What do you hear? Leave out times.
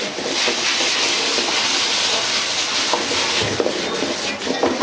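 Noodles and vegetables sizzling in a wok over a high gas flame as a ladle stirs and tosses them.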